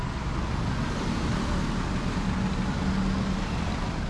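Tow truck's engine running as it pulls up at the kerb, over steady street traffic noise.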